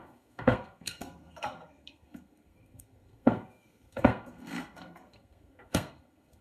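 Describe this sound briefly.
Slip-joint pliers working the nut under a porcelain toilet tank: irregular clicks, knocks and short scrapes of the tool, the tank and the wooden table as the part underneath is tightened.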